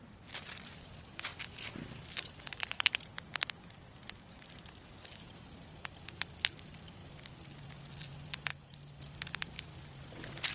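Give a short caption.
Gray squirrel cracking and chewing birdseed and nosing through loose seed in a plastic tray.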